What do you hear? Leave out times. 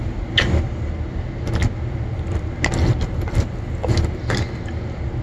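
A dog shifting and licking close to the microphone: scattered soft clicks and smacks.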